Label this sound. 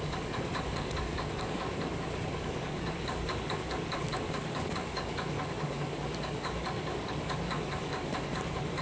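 ticking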